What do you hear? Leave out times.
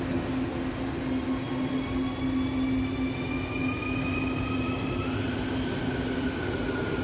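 Metro de Quito CAF-built metro train running through an underground station: the electric traction motors whine, rising in pitch as the train gathers speed, over a steady rumble of wheels on rails.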